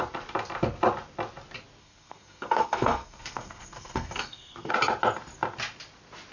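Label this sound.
plastic handling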